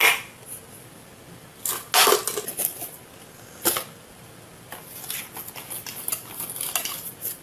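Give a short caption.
Light knocks and scrapes of small objects on a glass table top as a small dog paws and nudges a tin can and a cardboard box, with faint scratching and rustling between.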